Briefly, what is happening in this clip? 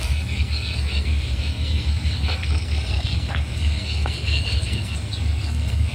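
Outdoor rural ambience: many small birds chirping over a low, steady rumble, with a few faint clicks scattered through.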